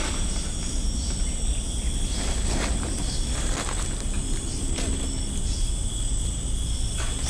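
Steady chorus of insects in several thin high tones, with a few faint clicks.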